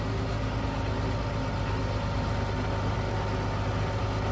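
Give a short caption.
Farm tractor engine running steadily as the tractor drives along, heard from the driver's seat, a low drone with a stack of engine tones.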